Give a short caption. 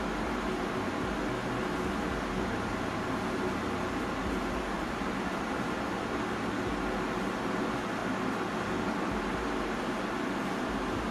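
Steady background hiss, an even constant noise with no distinct sounds standing out.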